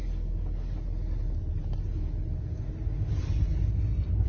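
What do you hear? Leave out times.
A car driving on a rough gravel road, heard from inside the cabin.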